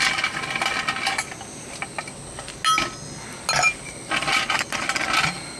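Ice cubes dropped into a tall drinking glass, clattering and clinking against the glass. There is a long run of clinks at first, single clinks around three and four seconds in, and another clattering run after that.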